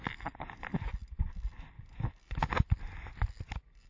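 Rapid, irregular knocks and scraping close to the microphone, stopping abruptly near the end.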